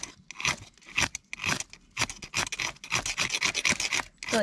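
A ferro rod scraped hard with a steel striker, a run of short rasping strokes to throw sparks onto the tinder, about two a second at first and quicker after the middle.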